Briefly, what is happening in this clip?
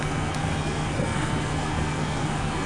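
Steady background noise: a constant low hum under an even hiss.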